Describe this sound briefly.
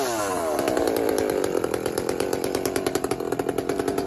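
Two-stroke chainsaw idling with a steady pulse.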